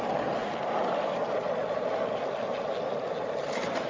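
Skateboard wheels rolling steadily across a smooth hard floor, an even rolling noise, with a few faint clicks near the end.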